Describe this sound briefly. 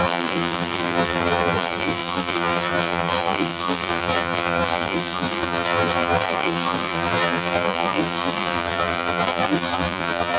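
Calippo paper tube cup forming machine running at production speed.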